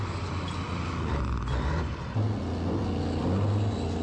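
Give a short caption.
A Ford diesel pickup's engine is running hard under load as it tows a stuck truck out. The revs rise and fall several times.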